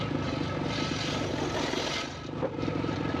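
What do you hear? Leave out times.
Engine-driven homemade table circular saw running steadily, its blade ripping through teak boards over and over.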